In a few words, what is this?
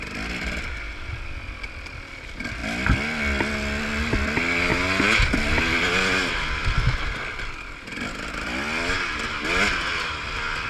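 dirt bike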